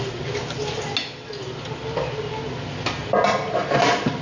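Metal spoon scraping and clinking against a plate of rice and pasta as food is scooped up, a few sharp scrapes and clicks, the loudest a little after three seconds in and at about four seconds.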